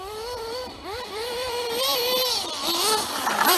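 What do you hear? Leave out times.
RC buggy's motor revving up and down as it drives over dirt, its pitch rising and falling repeatedly.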